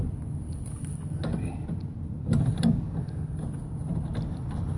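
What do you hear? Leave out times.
Knocks and clicks from hands working inside a heat pump's metal compressor compartment.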